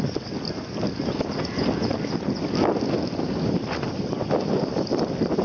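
Wind buffeting the microphone: a dense low rush that swells and dips unevenly in gusts.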